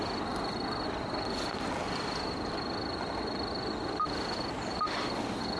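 Wetland ambience: an insect's high, steady trill that breaks off briefly every second or so, with three short bird calls about a second apart in the last couple of seconds.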